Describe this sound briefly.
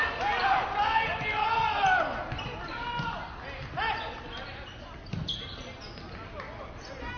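A basketball being dribbled on a hardwood gym floor during live play, with players' voices calling out over it.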